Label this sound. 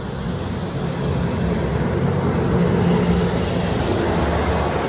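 train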